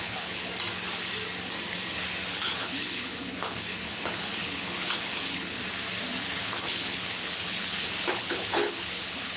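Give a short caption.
Potato pieces sizzling as they fry in ghee in a steel kadhai, with a metal slotted spatula scraping and clinking against the pan now and then.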